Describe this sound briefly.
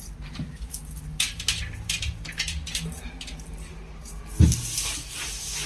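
Cleaning sounds: a cloth rubbing and wiping over bathroom fixtures.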